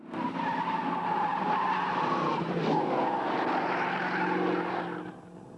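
Race car engine running hard with tyres squealing, the sound dropping away about four and a half seconds in.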